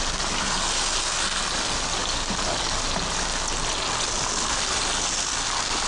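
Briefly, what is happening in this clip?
Tomato, fresh basil, onion and garlic sauce sizzling steadily in a frying pan as it is stirred with a wooden spoon, with a few sharp clicks of the spoon against the pan.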